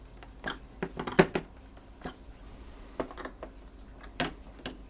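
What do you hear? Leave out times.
Irregular clicks and taps of small plastic and wire parts being handled and snapped into place as landing gear is fitted to a foam RC model biplane.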